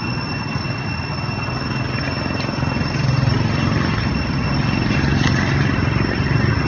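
Low, steady rumble of a motor vehicle's engine, growing louder about two and a half seconds in, with a faint steady high whine above it.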